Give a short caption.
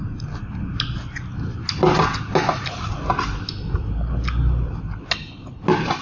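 Metal spoon and fork clinking and scraping on a stainless steel tray, with chewing between, in a run of short sharp strokes.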